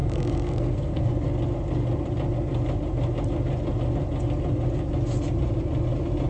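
Steady low mechanical hum of running machinery, an even drone that does not change.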